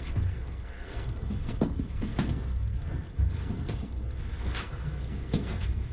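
A jet ski's engine running low and steady, with scattered knocks and splashes of water against the hull; the sharpest come about three and a half seconds in and again near the end.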